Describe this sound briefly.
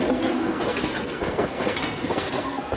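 Full-size railway train rolling past at rail level, its steel wheels clattering over the track.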